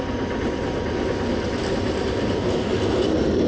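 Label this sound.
train horn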